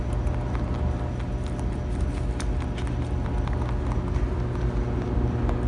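Angora rabbits chewing hay: a run of small, irregular crunching clicks over a steady low hum.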